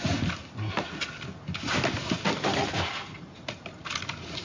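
Rolled paper and canvas rustling and crinkling as rolls are pulled down from a crowded high shelf, with scattered knocks and crackles; the rustling is loudest about two to three seconds in.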